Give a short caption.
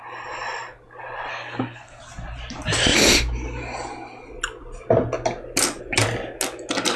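Paintbrush strokes on paper.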